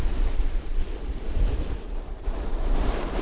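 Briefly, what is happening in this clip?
Stormy surf breaking and washing up a pebble beach, with strong wind buffeting the microphone in a continuous low rumble.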